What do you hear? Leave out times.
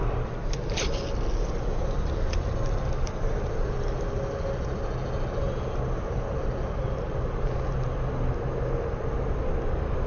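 Wind buffeting a body-worn camera's microphone: a steady low rumble.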